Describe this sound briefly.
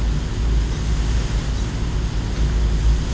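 Steady low background rumble, with a few faint ticks here and there.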